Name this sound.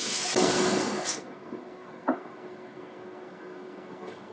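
hiss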